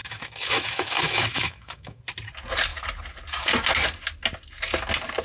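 Toy box packaging being forced open by hand, crinkling and tearing in several short irregular bursts with brief pauses, as a figure held fast inside is pulled free.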